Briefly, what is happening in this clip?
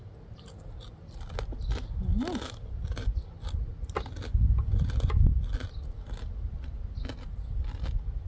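Close-up eating sounds: crunchy pork cracklings and papaya salad being chewed, with a fork clinking and scraping on a plate now and then.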